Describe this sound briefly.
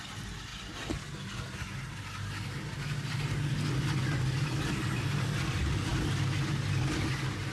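Chairlift machinery.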